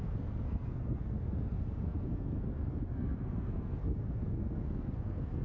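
Wind buffeting the microphone: a loud, steady, low rumble with no pauses.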